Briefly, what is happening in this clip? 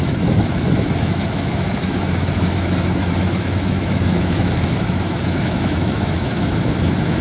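Kubota DC-95 combine harvester running steadily while cutting rice, its diesel engine and threshing machinery giving a continuous low hum.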